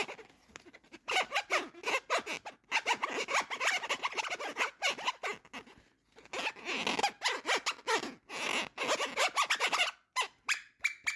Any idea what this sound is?
Sound effects > Objects / House appliances
Squeaking and jabbering.